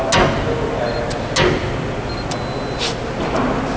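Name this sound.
thickness gauge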